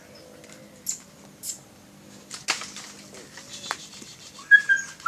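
A short rising dog whine at the very start, then a few faint scattered clicks and rustles. About a second before the end a person starts whistling a steady, loud note, calling to the dog.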